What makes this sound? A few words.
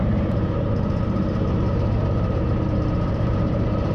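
skid steer engine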